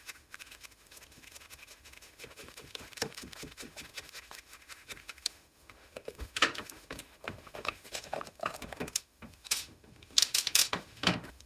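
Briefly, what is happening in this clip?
Metal engine parts and hand tools clicking, knocking and clinking in irregular bursts as a moped engine is taken apart by hand: a screwdriver prying at the cast side cover and clutch plates lifted out.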